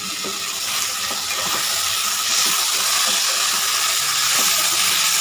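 Chopped potato, brinjal and saag stalks sizzling steadily in hot mustard oil in a pan while being stirred, with faint scrapes of the stirring.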